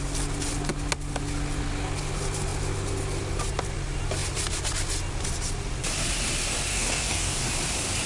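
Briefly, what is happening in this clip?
Trigger spray bottle squirting degreaser in quick repeated strokes over a low steady hum.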